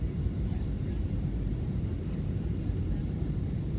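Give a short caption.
Steady low rumble of a Boeing 737-700's CFM56 jet engines and rushing airflow, heard inside the passenger cabin on final approach with the flaps extended.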